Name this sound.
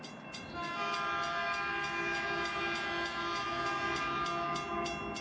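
train horn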